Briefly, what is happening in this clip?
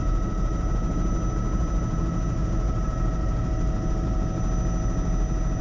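Helicopter in steady flight: a loud, even drone of engine and rotor, with steady whining tones over it.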